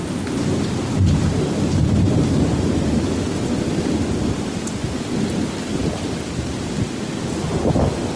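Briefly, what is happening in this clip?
Steady rain with rolling thunder.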